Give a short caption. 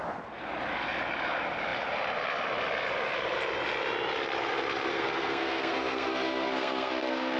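Propeller airplane piston engines. First a plane flies past.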